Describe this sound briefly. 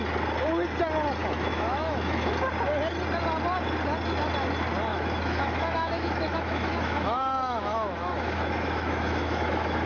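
Truck-mounted borewell drilling rig running steadily and loudly while it drills.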